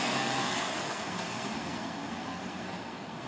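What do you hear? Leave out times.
Fire engine driving away, its diesel engine and tyre noise fading steadily into the distance.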